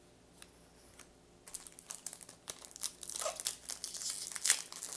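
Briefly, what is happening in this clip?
Yu-Gi-Oh! booster pack's foil wrapper being torn open and crinkled by hand.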